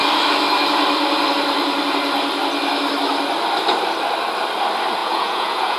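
Electric multiple-unit local train running on the track and moving away, its rumble slowly fading. A steady low hum sounds along with it and stops about three and a half seconds in.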